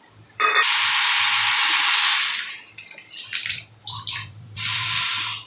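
Tamarind juice poured in a thin stream into a pan of simmering curry: a splashing pour that starts suddenly and runs about two seconds, then, after a few scattered splashes, a second, shorter pour near the end.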